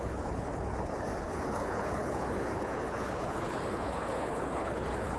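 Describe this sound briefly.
Steady rushing noise of wind and surf.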